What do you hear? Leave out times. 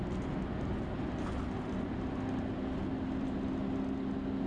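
Volvo B10BLE Wright Renown single-decker bus heard from inside the saloon while under way: its diesel engine and drivetrain run with a steady whine, the 'hoover' sound, over road noise. The whine's pitch shifts a few times as the bus changes speed, and light rattles come through now and then.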